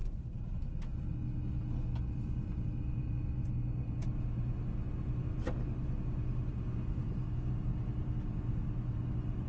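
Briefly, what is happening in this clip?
John Deere 9500 combine running while harvesting soybeans, heard from inside the cab: a steady low drone of engine and threshing machinery.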